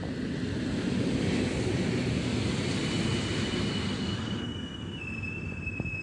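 EP08 electric locomotive and its Intercity passenger coaches passing close by, a heavy rumble of wheels on rail that is loudest a second or two in. From about halfway through, high squealing from several tones comes in as the train brakes.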